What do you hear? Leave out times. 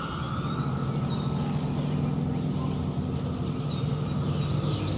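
Outdoor ambience of songbirds chirping and trilling on and off.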